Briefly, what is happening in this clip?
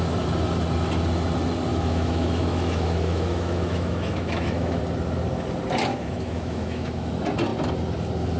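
Hitachi crawler excavator's diesel engine running steadily under hydraulic work, with a few sharp knocks.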